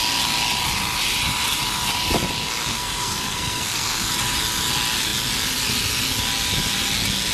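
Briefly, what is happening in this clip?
Stihl hedge trimmer running as it cuts back an overgrown bush.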